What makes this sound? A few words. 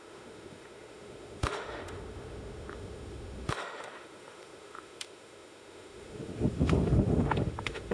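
pistol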